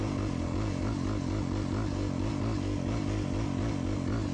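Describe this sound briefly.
A Honda CRF250R four-stroke single-cylinder motocross bike heard from on board, the engine running hard under throttle as it is ridden along a dirt track.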